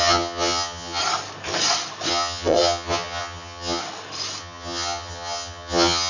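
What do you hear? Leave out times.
A plastic spatula stirring and scraping cumin and coriander seeds with dried ginger pieces around a dry nonstick frying pan, in repeated rustling, scraping strokes as they dry-roast.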